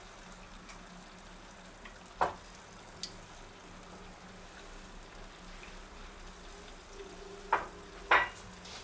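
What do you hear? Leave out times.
A battered Twinkie deep-frying in hot oil in a stainless steel pot.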